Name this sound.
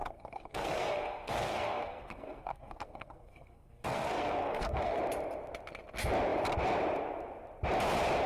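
pistol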